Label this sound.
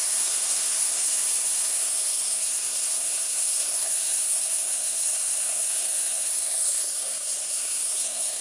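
CNC mill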